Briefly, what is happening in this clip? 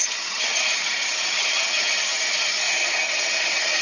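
Bench band saw cutting a curve through pine pallet boards: the blade runs continuously through the wood as a steady sawing hiss over the machine's even tone.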